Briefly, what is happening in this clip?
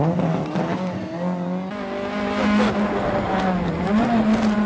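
Nissan Sunny GTI rally car's four-cylinder engine revving hard through tarmac corners, its pitch rising and falling with throttle and gear changes.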